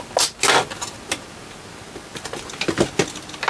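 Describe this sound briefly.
Pneumatic nail gun driving nails into a cabinet box.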